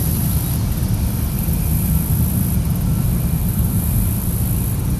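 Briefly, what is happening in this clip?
Outdoor swamp ambience: a steady low rumble.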